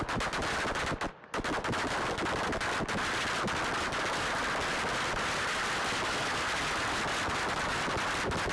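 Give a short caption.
A 100,000-shot roll of Chinese firecrackers going off in a rapid rattle of bangs.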